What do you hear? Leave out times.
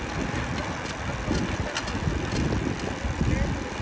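Bicycle riding along a road, heard from a handlebar-mounted camera: wind rumble on the microphone with frequent small clicks and knocks from the bike.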